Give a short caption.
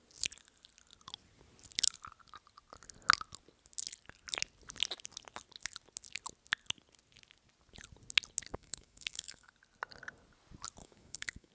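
Wet mouth sounds made right against a microphone, ear-eating style: irregular lip smacks, tongue clicks and wet sucking sounds.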